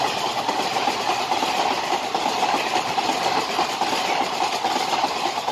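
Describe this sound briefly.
Passenger coaches of an express train rushing past close by at speed: a loud, steady rumble of wheels on rails, with the clatter of wheels over rail joints.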